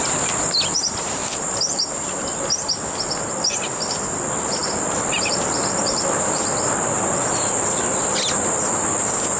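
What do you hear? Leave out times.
Forest ambience.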